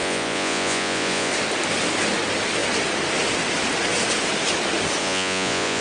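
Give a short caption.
Steady rushing of running water, like a creek.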